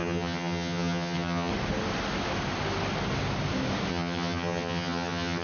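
Rough sea surf churning and breaking in waves against a stone seawall, a steady dense rush, with wind buffeting the microphone.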